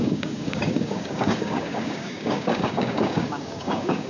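Double-deck electric heritage tramcar running along the track: steady rumble with irregular knocks and clatter from the wheels on the rails and the rattling car body.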